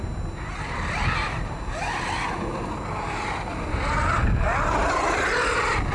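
Losi Super Baja Rey RC truck's brushless motor whining as it revs up and down in several rising and falling sweeps, running on a 4S battery. It gets louder about three and a half seconds in.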